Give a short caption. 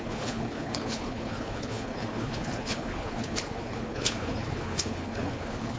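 Hand vegetable peeler working on a raw beetroot.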